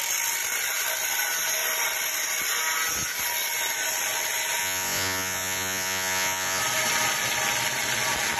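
Angle grinder with a cutting disc running steadily at full speed, a loud even whine and hiss.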